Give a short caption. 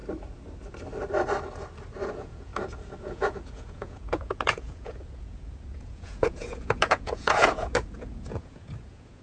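Small parts being handled in a 3D-printed plastic case: two quick runs of rapid clicks early on.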